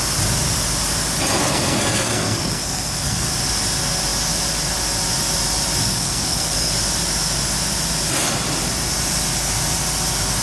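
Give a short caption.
Jackhammer breaking concrete on a construction site, loud and continuous, in long runs that change or stop and restart several times.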